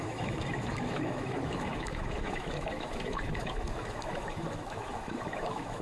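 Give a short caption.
Scuba regulator breathing heard underwater.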